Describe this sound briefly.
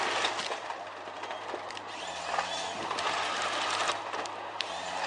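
Forestry harvester at work: its diesel engine runs steadily under load while the hydraulic harvester head feeds tree stems through its rollers and strips off the branches, with rasping, crackling bursts over the engine.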